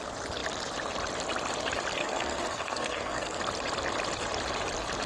Soundscapes > Nature
Ground beef cooking? Or babbling brook?
Cooking ground beef in a soup pot outside in Nova Scotia. There was a lot of liquid coming out of the ground beef. So it sounds like a babbling brook. Or a cauldron. Or probably a lot of other things. This is my own sound that I recorded. I used my cell phone to record it... which I know isn't very fancy but, using my zoom microphone kept picking up the wind (I was cooking outside.)
babbling, beef, brook, cauldron, cooking, flowing, gurgle, magic, stream, water, witch